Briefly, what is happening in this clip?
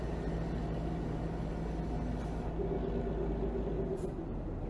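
Narrow-gauge train running steadily: the droning engine of the ZDM-3 diesel-hydraulic locomotive hauling it, mixed with the noise of the coach's wheels on the rails.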